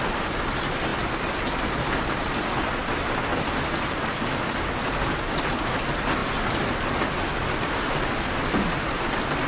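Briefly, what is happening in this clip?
Steady rain on a car's roof and windshield, heard from inside the cabin, an even hiss scattered with many small drop ticks.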